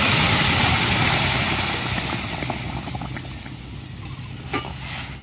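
Loud sizzling hiss of boiled greens and their cooking water hitting hot mustard oil in a wok, fading steadily over a few seconds. A few light scrapes of a metal spatula stirring come near the end.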